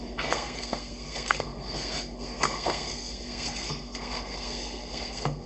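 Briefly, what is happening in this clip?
Hands kneading corn masa for tamales in a plastic bowl: soft, irregular squishing and rubbing of the dough.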